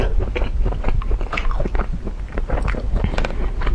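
A person chewing food close to a clip-on microphone, with wet mouth sounds and irregular small clicks.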